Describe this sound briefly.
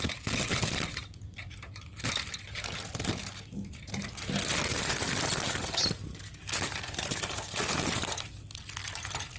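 Dry crackling and rustling in uneven spells, from caged bramblings hopping and fluttering over sunflower seed husks and against the wire mesh of wooden cages.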